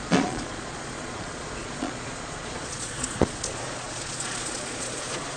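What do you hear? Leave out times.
Burger buns sizzling steadily, cut-side down in bubbling fat on a flat-top griddle, as gloved hands press them down. A few sharp knocks and clicks come from the buns and hands against the metal griddle.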